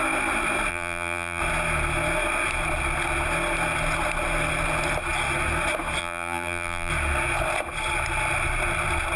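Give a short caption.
Twin-turbo Nissan VQ30 3.0-litre V6 in an offroad buggy, heard onboard, running hard with the revs rising and falling as the driver accelerates and lifts.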